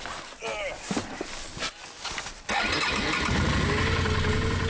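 Can-Am ATV engine starting about halfway through, catching at once and settling into a steady run, after rustling and knocks as the rider gets on.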